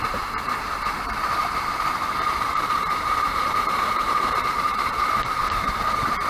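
A small rocky creek running over low cascades, a steady rushing with a narrow hiss in it; a couple of faint ticks about five and a half seconds in.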